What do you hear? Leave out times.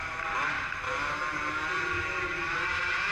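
450cc four-stroke racing quads (ATVs) revving around a dirt track, their engine pitch rising and falling as the riders work the throttle.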